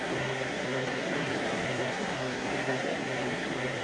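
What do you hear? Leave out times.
Diesel semi-truck engines idling steadily.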